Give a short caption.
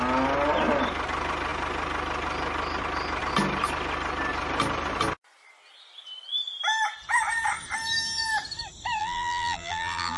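Cattle mooing several times, long calls that rise and fall, over a steady motor drone.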